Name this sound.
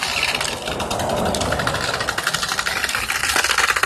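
RC car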